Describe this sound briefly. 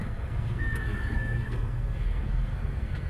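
Car driving, heard from inside the cabin: a steady low engine and road rumble.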